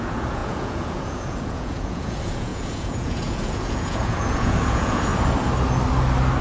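Audi A1 hatchback driving slowly over brick paving, its engine and tyres growing louder about four and a half seconds in as it passes close by.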